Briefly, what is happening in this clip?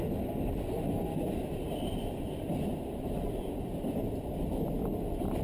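Diesel railcar running along the track, heard from inside the passenger cabin: a steady rumble of the train in motion, broken by frequent irregular knocks of the wheels on the rails.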